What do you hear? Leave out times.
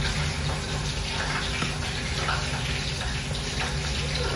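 Steady low hiss with a faint hum underneath, the background noise of a kitchen with the stove going.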